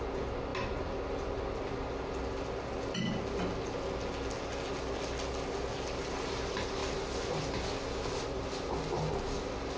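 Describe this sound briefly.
Sliced onions and chilli paste frying in a wok while a wooden spatula stirs and scrapes through them.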